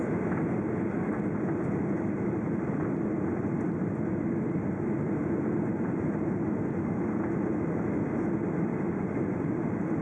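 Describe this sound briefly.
Cabin noise of a Ryanair Boeing 737-800 on final approach: the steady roar of the engines and airflow heard from a seat over the wing.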